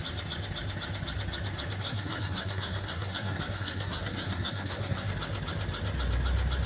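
Reproduction 1880s-style vertical steam engine, 3-inch bore by 4-inch stroke, running steadily on steam from its boiler, with a fast, even mechanical beat. A low rumble swells near the end.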